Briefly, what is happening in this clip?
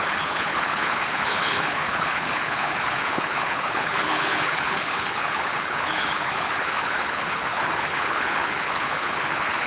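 Heavy rain pouring onto wet pavement and puddles, a dense, even hiss that holds steady throughout.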